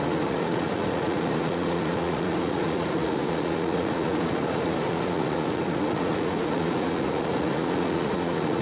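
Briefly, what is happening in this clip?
Airliner cabin noise on approach to landing: a steady drone of engines and rushing air.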